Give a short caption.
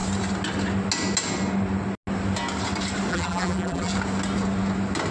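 Steel ladle scraping and knocking against a steel pan while stirring thick paneer gravy, with scattered sharp metal clinks. Underneath is a steady background roar with a constant low hum.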